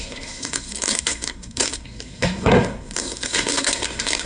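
A foil blind-bag packet being cut open across the top with scissors, its foil crinkling as it is handled. A single louder knock comes a little past halfway, and the crinkling grows busier near the end.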